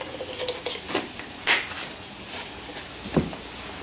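Light clicks and ticks of a small plastic sauce bottle being capped and handled, with one sharp click about one and a half seconds in and a soft knock near the end.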